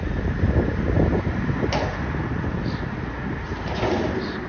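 Front-end loader garbage truck's diesel engine and hydraulics running steadily while its forks hold a commercial dumpster upended over the cab to empty it. A sharp metal clank comes about two seconds in, and another clatter near four seconds.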